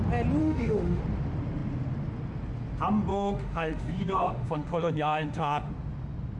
Echos unter der Weltkuppel 01 Präludium
Hamburg, Germany, 1 November